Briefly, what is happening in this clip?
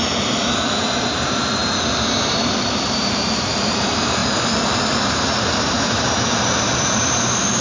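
Fighter-jet turbine engine of a jet dragster running on the ground, loud.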